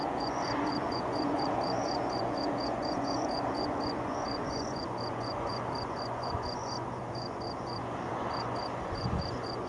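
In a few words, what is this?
cricket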